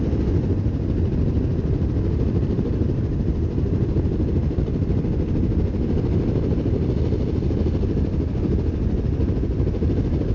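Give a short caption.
Helicopter in flight, heard from on board: a loud, steady rumble of rotor, engine and rushing air.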